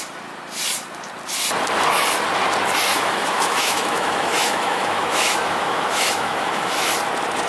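A broom sweeping pavement, a short swish about every three-quarters of a second. A steady background noise comes in about one and a half seconds in.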